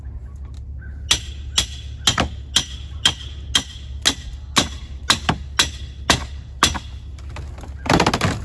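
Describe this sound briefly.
Hammer striking a steel fence stake, driving it into the ground.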